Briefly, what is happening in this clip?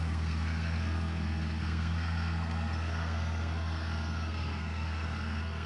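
John Deere tractor's diesel engine running steadily under load while mowing hay with disc mowers.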